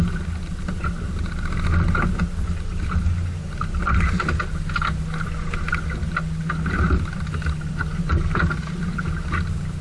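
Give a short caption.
Steady low rumble of wind and choppy water against the hull of a drifting fishing boat, with a few sharp knocks on the deck.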